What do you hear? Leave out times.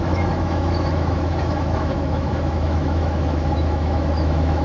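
Bulldozer's diesel engine running steadily under load, a deep continuous drone.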